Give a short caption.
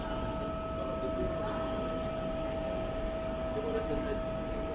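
Steady hum of an airport check-in hall: a constant mechanical drone with a steady high tone through it, and faint voices in the background.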